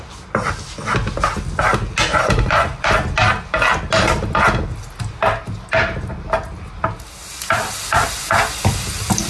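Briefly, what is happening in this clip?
Chicken pieces frying with onions in hot oil in a pan: a spatula clicks and scrapes against the pan as they are stirred.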